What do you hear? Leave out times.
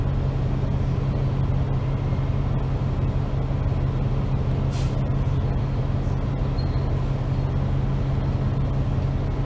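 Cabin noise on a double-decker bus: a steady low engine and drivetrain hum.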